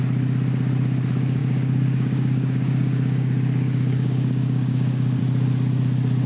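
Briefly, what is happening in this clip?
Tow boat's engine running steadily at about 10–11 mph while pulling a wakeboarder, with the hiss of the churning wake over it.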